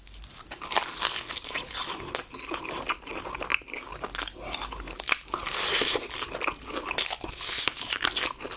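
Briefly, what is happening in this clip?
Close-miked crunching and chewing of crispy fried chicken: repeated bites into the crust and chewing, with a steady run of crackles.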